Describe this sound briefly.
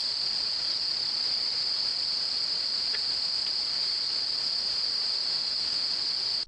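Steady night chorus of crickets: a continuous high-pitched trill that does not change.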